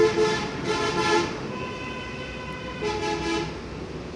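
Vehicle horns honking over background traffic noise: two short honks in the first second and a half, a longer steady horn note after them, and another short honk a little after three seconds.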